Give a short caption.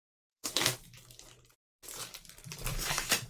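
Trading card foil packs and cards being handled and torn open, crinkling and rustling in five separate bursts, each cutting off sharply.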